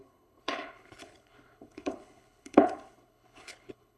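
Avocado being mashed in a glass mixing bowl with a hand masher: a few irregular soft knocks and squishes, the loudest about three seconds in.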